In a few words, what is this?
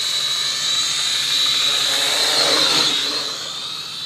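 quadcopter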